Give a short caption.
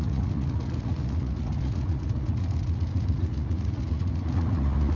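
Bristol K5G double-decker bus's five-cylinder Gardner diesel running under way, heard from inside the saloon as a steady low drone.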